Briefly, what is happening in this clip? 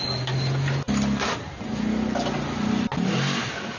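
A motor running in spurts.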